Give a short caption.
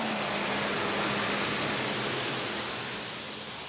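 Mack garbage truck with a side-loading body.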